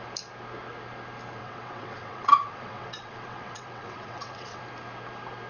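A dish of leafy greens being handled: a few short sharp clicks and knocks, the loudest about two seconds in, over a steady low hum.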